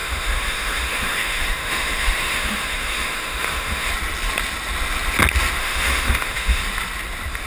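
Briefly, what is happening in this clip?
Rushing whitewater around a kayak running a rapid, heard close-up from a camera on the boat, with a few sharp knocks and splashes.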